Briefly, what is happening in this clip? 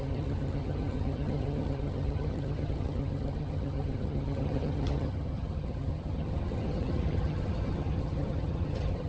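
Inside a MAN Lion's City 12C EfficientHybrid city bus under way.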